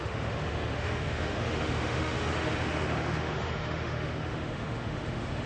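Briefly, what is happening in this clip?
Engines of vintage farm tractors running as the tractors drive past one after another, the sound swelling and fading with each pass over a steady low engine note.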